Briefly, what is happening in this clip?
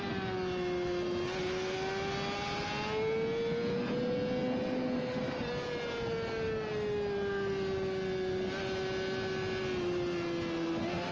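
Motorcycle engine running at high revs on the move.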